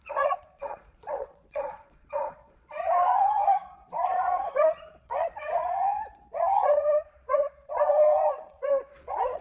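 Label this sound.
hound pack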